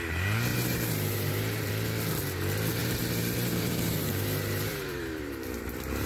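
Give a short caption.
Stihl FS550 brushcutter's two-stroke engine running at high revs while its square nylon line cuts dry grass and weeds.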